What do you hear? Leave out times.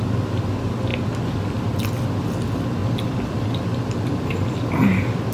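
A person chewing a bite of chicken sandwich close to the microphone, with small wet mouth clicks, over a steady low hum.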